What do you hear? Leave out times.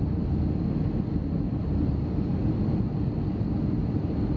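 Steady cabin noise inside an Airbus A320-214 descending on approach: an even rumble of airflow and its CFM56-5B turbofan engines, with a faint steady high whine above it.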